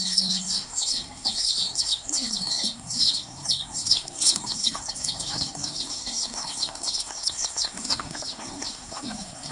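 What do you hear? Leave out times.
Egg curry simmering in an aluminium kadai over a wood fire, a dense, steady fine crackle of sizzling gravy.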